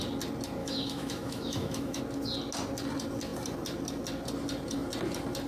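Clockwork timer of a Princess countertop electric oven ticking rapidly and evenly, about six ticks a second, as the oven bakes, with a steady low hum from the running oven. A sharp click comes about two and a half seconds in.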